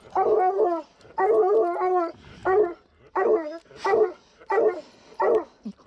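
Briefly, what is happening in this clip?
Bear hounds bawling, more than one voice at once.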